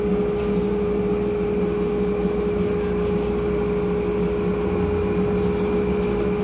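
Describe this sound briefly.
Gerber Sabre 408 CNC router's spindle driving a surfacing cutter across the spoilboard to plane it flat, with the dust collector drawing chips off at the cutter. It is a loud, steady whine over an even rush of cutting and airflow.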